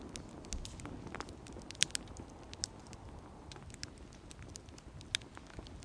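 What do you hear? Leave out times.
Wood fire burning in a fire stand, crackling with many sharp, irregular pops over a steady low rumble.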